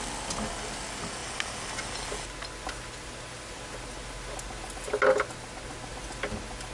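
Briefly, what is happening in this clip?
Hermit crabs' shells and legs clicking and tapping on a plastic tank and against each other.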